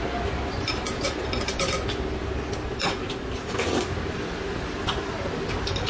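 Chopsticks clicking against ceramic noodle bowls as noodles are eaten, a scatter of short light clinks with one sharper knock about three seconds in, over a low steady hum.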